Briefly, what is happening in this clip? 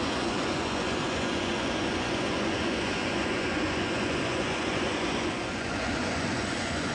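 Boeing 747SP's four Pratt & Whitney JT9D turbofans running at low taxi power as the jet rolls slowly across the ramp.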